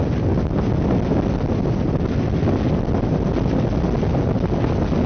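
Steady wind rush buffeting the microphone held out of the window of a moving train, just behind its Class 67 diesel locomotive, with the running noise of the train underneath.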